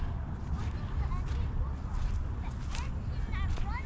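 Wind buffeting the microphone with a steady low rumble, and faint footsteps on sand. A faint high voice calls briefly near the end.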